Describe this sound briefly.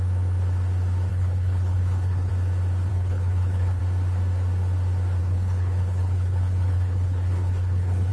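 Steady, loud low hum with a faint hiss over it, unchanging throughout, typical of background noise on a home webcam recording.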